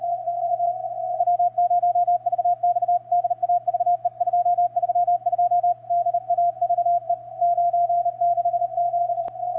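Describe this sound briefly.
Morse code (CW) signal received on the 20 m amateur band through an SDRplay RSP1a SDR, heard as a single steady-pitched beep keyed on and off very fast, with some stretches louder than others. A faint low hum runs beneath it.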